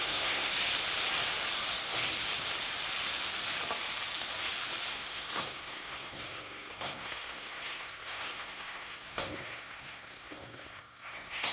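Onion, tomato, garlic, ginger and dry coconut sizzling in oil in a steel kadai as they fry toward golden brown, stirred with a metal slotted spatula that clicks and scrapes against the pan now and then. The sound cuts out for an instant near the end.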